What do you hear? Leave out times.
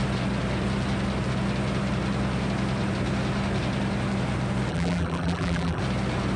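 Circular sawmill running steadily, its big blade spinning free between cuts while the log is set on the carriage, a constant hum with no change in load.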